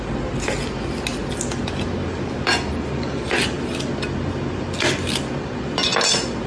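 Chef's knife chopping through raw fish flesh onto a plastic cutting board: about half a dozen sharp, irregularly spaced knocks of the blade on the board, the loudest near the end, the last a quick double knock.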